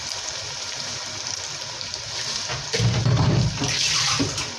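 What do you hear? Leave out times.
Blended pepper purée sizzling steadily in hot oil in a large pot.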